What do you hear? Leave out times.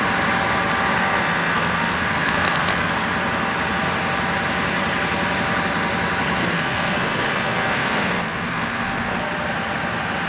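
Fire apparatus engine running steadily: an even, continuous noise with a steady hum and whine, with no break.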